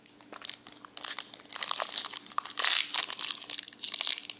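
Shiny booster pack wrapper crinkling as it is picked up and handled, in a run of crackles from about a second in until near the end.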